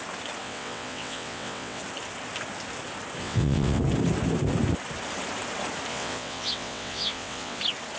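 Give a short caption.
Steady rain falling on a swimming pool's water surface.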